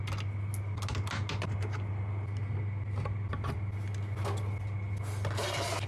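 Small metal clicks and clinks of guitar tuning-machine hardware (tuners, nuts and screws) being unscrewed and taken off a headstock, with a short rattle about five and a half seconds in and a sharp click near the end. A steady low hum runs underneath.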